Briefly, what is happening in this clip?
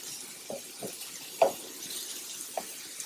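Wooden spoon stirring diced onions, bell peppers and garlic sautéing in a pan: a few short knocks and scrapes of the spoon against the pan over a faint sizzle.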